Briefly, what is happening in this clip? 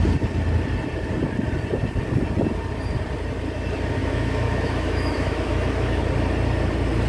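Steady city street traffic noise: car engines running and passing, with a continuous low rumble.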